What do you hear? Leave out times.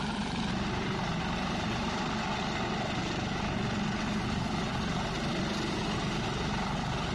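Eurocopter AS365 N3+ Dauphin helicopter running on the ground with its rotors turning: a steady turbine and Fenestron whine over the beat of the main rotor.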